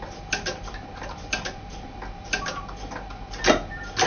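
Gents of Leicester Clock 36 pendulum master clock ticking: a sharp double click about once a second, with two louder clicks near the end.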